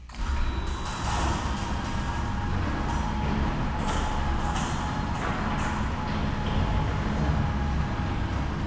Sound effects > Other
EvocativeAudio, Garage Door Opening, Creaking, Metal Clanging
Recording a steel sectional garage door, squeaking and clanging of the nylon rollers, running in the steel tracks. Electrical garage door motor running. Microphones are 1 meter away. Zoom H6E used for recording and Rode N5 Microphones used in a ORTF set up.
Close, Closing, Creaking, Door, ElectricMotor, Foley, GarageDoor, Mechanical, Opening